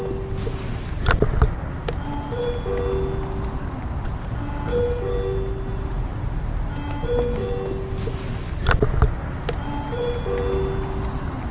La sonnette de l'entrée de l'Ecole d'Art de Saint-Nazaire